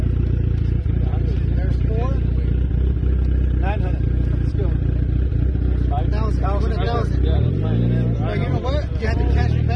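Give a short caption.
Car engine running at a steady idle close by.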